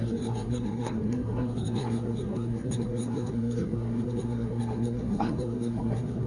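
Glass dip pen nib scratching across paper while writing cursive letters, a string of faint, irregular scratches and light taps as each stroke is made.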